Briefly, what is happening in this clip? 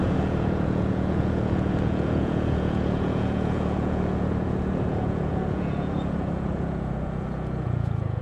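Motorcycle engine running steadily while riding, with a continuous wind and road noise over it.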